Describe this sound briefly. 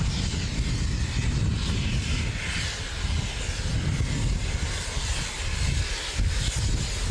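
Wind buffeting the microphone in uneven gusts, over a faint distant rumble of an approaching steam locomotive and its train.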